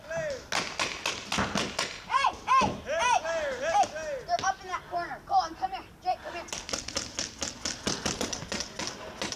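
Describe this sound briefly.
Paintball markers firing: scattered sharp pops throughout.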